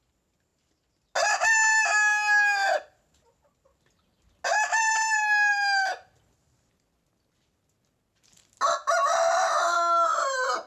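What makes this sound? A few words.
rooster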